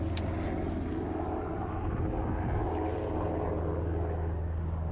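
Steady low drone of a distant engine, even in pitch throughout, with one sharp click about half a second in.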